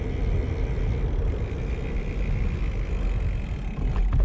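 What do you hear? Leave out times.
Riding noise from a Scott Addict Gravel bike: steady tyre noise and wind on the handlebar-mounted camera's microphone as it rolls along at speed.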